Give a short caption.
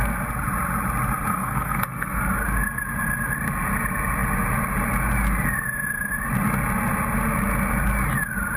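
Motorcycle riding at motorway speed, with engine and road noise running loudly throughout.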